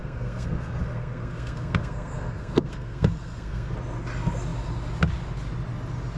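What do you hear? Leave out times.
Steady low mechanical hum, with scattered clicks and light knocks from a squeegee and hands working window tint film onto curved boat glass.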